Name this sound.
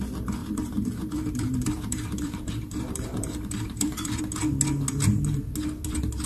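spanner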